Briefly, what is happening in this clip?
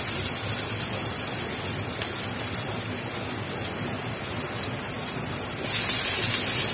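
Chopped garlic sizzling in hot oil in a metal wok, the sizzle growing louder in steps.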